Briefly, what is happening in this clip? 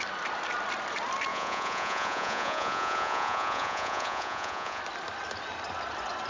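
Live basketball game heard from the stands: a steady murmur of crowd chatter, with the ball bouncing on the hardwood and repeated short squeaks of sneakers on the court.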